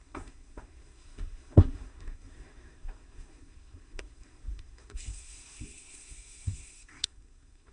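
Scattered soft knocks and thumps from a toddler handling toys and a plush rocking horse, with one louder thump about one and a half seconds in. Near the end, a steady high whirring hiss for about two seconds, cut off by a sharp click.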